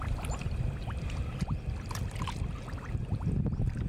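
Shallow muddy water sloshing and splashing as a hand gropes through mud under it, with many small pops and gurgles over a steady low rumble.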